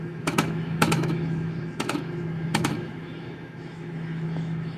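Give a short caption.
A video slot machine with a steady low hum of game sound that swells and fades.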